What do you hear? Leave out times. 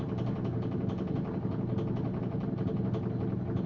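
Samsung top-loading washing machine spinning with a loud, steady mechanical noise and a fast rattle from its transmission, a noise typical of a transmission with worn bushings.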